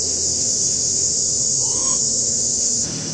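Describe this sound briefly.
Outdoor woodland ambience.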